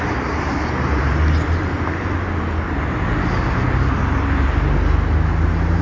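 Steady low rumble of town-square street noise with road traffic, picked up on a handheld phone.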